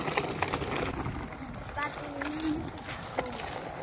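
A child's bicycle rolling slowly on a concrete sidewalk, with irregular clicks and crunches from the wheels and from footsteps walking alongside. A brief faint voice about two seconds in.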